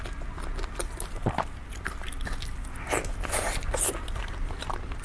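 Close-up eating sounds of a soft purple bun being torn and bitten: wet chewing and small mouth clicks throughout, with a couple of brief rustles from plastic food gloves about two and a half to three and a half seconds in.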